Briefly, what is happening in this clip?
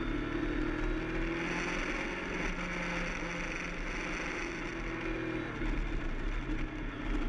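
Sport motorcycle engine running at track speed, its revs rising and falling through the corners and gear changes, with heavy wind rush on the microphone.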